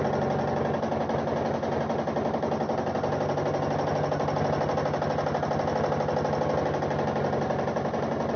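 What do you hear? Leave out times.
Domestic sewing machine stitching at a steady high speed during free-motion quilting.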